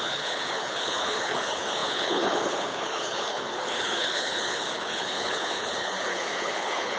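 Radio-controlled model cars running laps on a carpet track: a steady whirring hiss of motors and tyres that swells several times as cars pass. A sudden knock comes right at the end.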